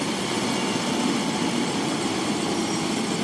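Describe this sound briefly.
Airbus H145 helicopter on the ground just after landing, its twin turboshaft engines whining over the rush of the turning main rotor and Fenestron tail rotor.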